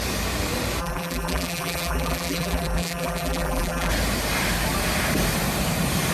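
Steam locomotive approaching along the line: a low rumble that grows slightly louder, with a few sharp clicks.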